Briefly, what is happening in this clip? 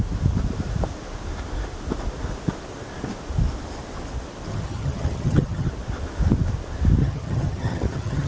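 Wind buffeting the microphone in gusts.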